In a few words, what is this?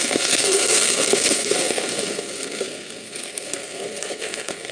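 leaf rustling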